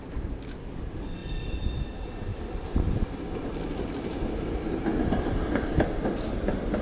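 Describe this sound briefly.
Heritage streetcar running along its rails.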